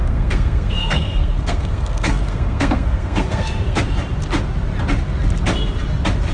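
Steady low rumble of road traffic, with scattered sharp clicks and a few short high-pitched tones over it.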